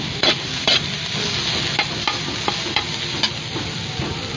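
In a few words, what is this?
stir-frying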